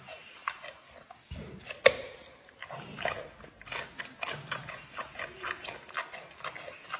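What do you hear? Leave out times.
Giant panda biting and chewing a raw carrot.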